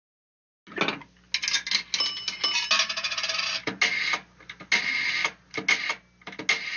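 A run of irregular mechanical clacks and clatter over a low steady hum, with a short bell-like ding about two and a half seconds in; a single click comes right at the start.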